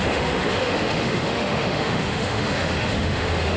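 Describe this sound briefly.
Intermodal freight train cars, trailers and double-stack containers, rolling past close by: a loud, steady run of steel wheels on the rails with no pause.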